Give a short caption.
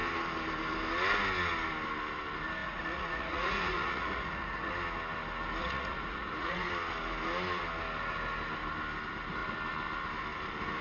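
Snowmobile engine running under way through powder snow.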